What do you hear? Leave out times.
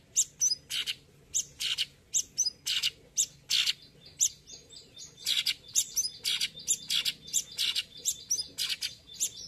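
Orange-bellied leafbird (cucak cungkok) singing its rapid 'tembakan' phrases.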